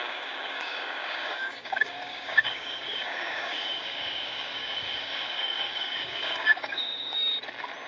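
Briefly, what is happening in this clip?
Hitachi Hi-Phonic portable transistor radio's speaker giving out static hiss, with whistling tones that shift and slide in pitch as the dial is tuned and a few sharp crackles. The owner blames this noise on interference from the power supplies in the shack.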